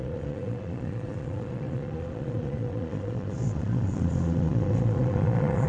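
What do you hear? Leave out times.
Automatic car wash machinery heard from inside the car.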